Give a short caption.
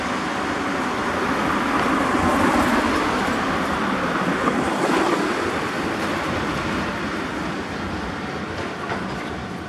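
Road traffic passing close on a narrow street.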